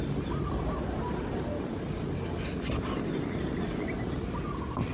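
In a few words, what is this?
knife chopping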